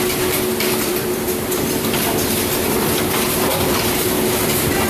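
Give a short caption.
Automatic coat hanger production line running: a steady machine hum with frequent, irregular clicks and clacks from its mechanisms and plastic parts.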